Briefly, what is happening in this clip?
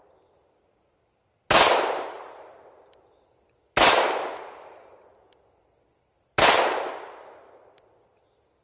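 Armscor AL22M .22 Magnum revolver fired double action, one deliberate shot at a time.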